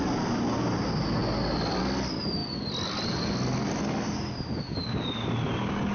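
Barge diesel engine running steadily, with a high thin whine over it that glides up and drops about one and a half to two and a half seconds in, then slides slowly down near the end.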